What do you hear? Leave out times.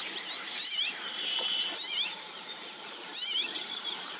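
Several songbirds singing at once: overlapping songs and calls made of many short, high, sweeping notes.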